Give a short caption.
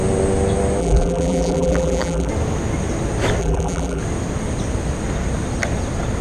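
Steady high insect chorus.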